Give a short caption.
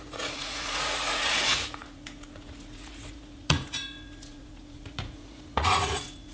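Large Almazan cleaver-style kitchen knife cutting through a pack of cigarettes on a wooden cutting board.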